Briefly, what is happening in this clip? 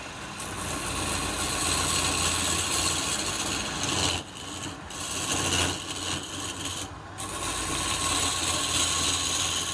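Hand turning tool cutting into a spinning wooden blank on a lathe, peeling off shavings.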